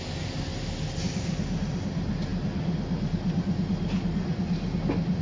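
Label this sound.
train engine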